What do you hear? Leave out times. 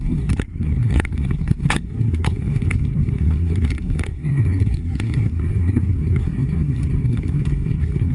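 Mountain bike rolling on a gravel road, heard through a camera mounted by the front wheel: a steady low rumble of tyre noise and wind on the microphone, with a few sharp knocks from bumps along the way.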